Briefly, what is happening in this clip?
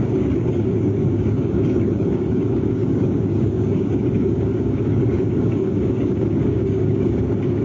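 Cabin noise of a De Havilland Q400 turboprop on final approach: the loud, steady low drone of its two turboprop engines and propellers heard through the fuselage, with a constant low hum underneath. It stays even throughout, with no touchdown bump.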